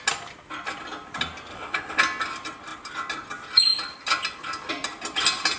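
Irregular metallic clicks and clinks of hand tools and a steel exhaust pipe as the pipe is lifted up, hung and bolted in place.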